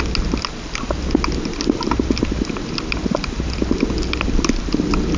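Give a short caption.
Underwater ambience on a coral reef, heard with the microphone submerged.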